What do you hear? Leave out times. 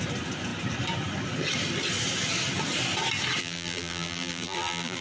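A steel spoon stirring and scraping a coarse mix of ground flaxseed, poppy seeds and browned wheat flour in a steel pot as jaggery syrup is worked in. Irregular scrapes and clinks against the pot sound over a steady sizzling hiss.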